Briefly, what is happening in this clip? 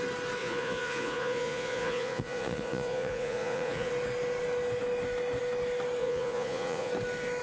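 Comfyer 22.2 V cordless cyclonic vacuum running with its narrow crevice nozzle: a steady high motor whine over a rush of air as it sucks grit off a rubber floor mat.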